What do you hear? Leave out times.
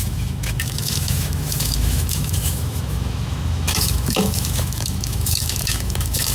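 Fingers crushing and crumbling powdery heart-shaped sandy blocks: continuous gritty crunching and crackling as grains and chunks fall, with a few sharper snaps as pieces break. A steady low hum runs underneath.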